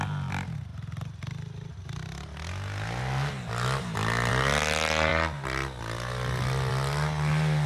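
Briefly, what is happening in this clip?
Honda CRF 100F pit bike's small single-cylinder four-stroke engine revving up and down again and again as the rear wheel spins in snow.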